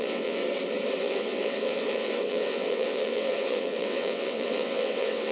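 Steady wind and driving noise of a Toyota Supra cruising at motorway speed, heard from a camera on its rear deck; the sound stays even, with no revving or gear changes.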